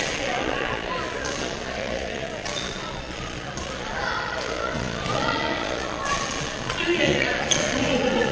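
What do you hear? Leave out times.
Echoing sports hall with badminton played on several courts: sharp racket-on-shuttlecock strikes at irregular moments over a steady background of players' voices.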